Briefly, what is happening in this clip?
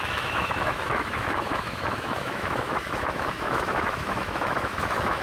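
Wind rushing over the microphone of a moving motorbike, mixed with the steady running of the small motorbikes and scooters riding alongside.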